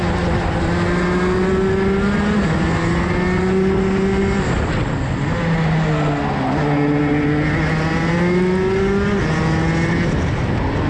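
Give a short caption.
Rotax DD2 kart's 125 cc two-stroke engine heard onboard at racing speed.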